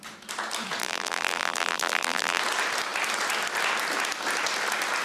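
Audience applauding: many people clapping steadily, starting about half a second in.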